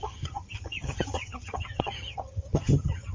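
Chickens clucking in a flock, many short calls in quick succession, with a single dull thump about three seconds in.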